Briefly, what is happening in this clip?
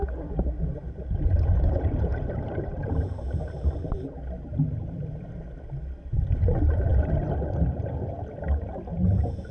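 Scuba diver breathing through a regulator underwater.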